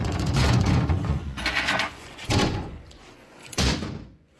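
A series of knocks and thuds, with a sharp bang about three and a half seconds in as the loudest.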